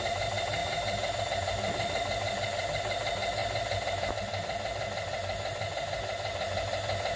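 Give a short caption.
Bridgeport-type power feed unit driving a milling machine's knee along the Z axis: a steady, loud motor-and-gear whine with a few light clicks.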